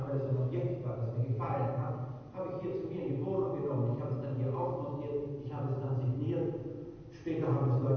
museum castle moyland, beuys archive
On the first floor of the castle inside one of the towers of the Museum Moyland. The sound of a video showing a podium discussion about art and provocation involving J. Beuys from 1970.
soundmap d - topographic field recordings, art places and social ambiences
Bedburg-Hau, Germany